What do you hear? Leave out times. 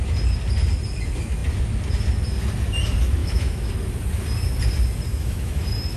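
Freight train cars rolling past at close range: a steady low rumble of steel wheels on rail, with a few faint clicks and scattered brief high squeaks.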